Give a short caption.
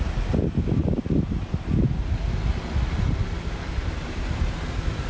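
City street traffic.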